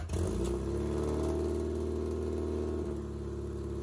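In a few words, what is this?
car engine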